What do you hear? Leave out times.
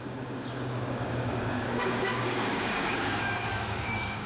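A New Flyer Xcelsior XN40 compressed-natural-gas city bus driving past.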